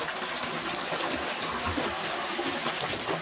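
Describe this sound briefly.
Pool water splashing and churning as two children swim and kick, over the steady spatter of a thin stream of water falling into the pool.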